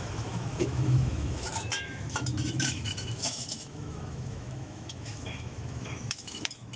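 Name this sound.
spoon and bowl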